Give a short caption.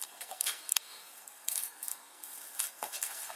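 Cabbage palm being stripped by hand to reach the heart: the fibrous outer layers crack, snap and tear in an irregular run of crisp cracks and crackles.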